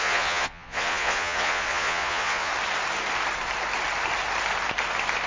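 Audience clapping, a dense, steady applause. It drops out briefly about half a second in, then carries on.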